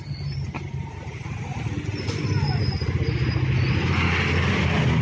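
A motor vehicle's engine rumbling and growing steadily louder as it approaches, loudest near the end.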